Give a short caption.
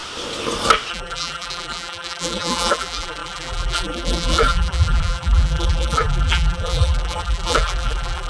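Kitchen knife cutting a head of broccoli into florets on a wooden chopping board.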